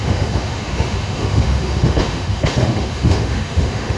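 Express train running on the track, heard from aboard through an open door or window: a steady low rumble of the coaches with irregular sharp clacks from the wheels on the rails.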